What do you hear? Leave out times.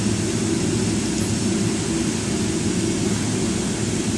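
Steady low hum with an even hiss over it, unchanging throughout: background machine or ventilation noise.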